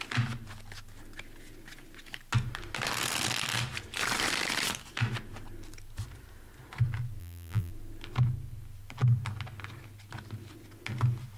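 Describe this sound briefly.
A tarot deck being shuffled by hand in two bursts.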